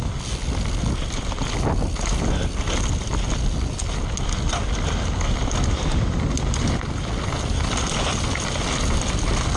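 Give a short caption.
Wind rushing over the helmet-camera microphone as a Scott Spark full-suspension mountain bike with 120 mm travel descends rocky dirt singletrack, its tyres crunching over stones. Many sharp clicks and rattles come from the bike as it hits the rocks.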